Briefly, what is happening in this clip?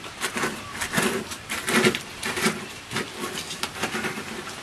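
A wood fire in a clay hearth crackling and knocking as a burning log is pushed and worked into the embers.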